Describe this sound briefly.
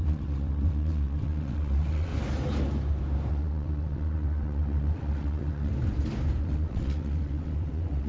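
Volkswagen Kombi van driving at road speed: a steady low engine and road rumble.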